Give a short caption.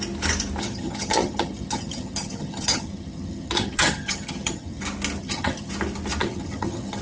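Irregular clicks, taps and knocks of hard plastic and metal parts being handled and fitted inside a desktop PC case as the CPU heatsink is seated, over a steady low hum.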